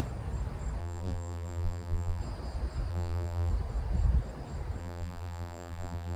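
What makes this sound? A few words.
insects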